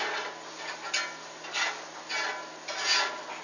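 Onions sizzling as they fry in grease in a frying pan, with a spoon scraping and stirring through them in repeated strokes, about six in all.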